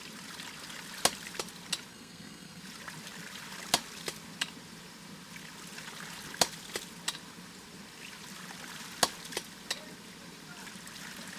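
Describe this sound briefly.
Hydraulic ram pump cycling.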